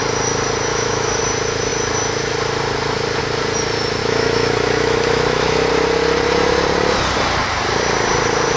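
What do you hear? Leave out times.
Motorcycle engine running while riding in traffic, heard from the rider's seat over wind and road noise. The engine note climbs gradually.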